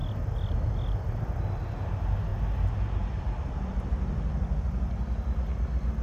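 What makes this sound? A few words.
diesel locomotive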